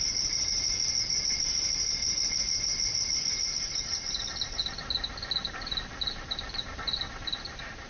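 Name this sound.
insect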